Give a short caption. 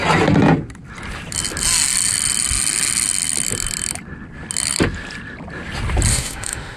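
Knocks and thumps of a kayak's plastic hatch lid being handled.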